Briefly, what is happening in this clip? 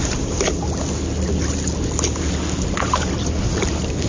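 Kayak paddling: paddle strokes swishing and dripping in the water.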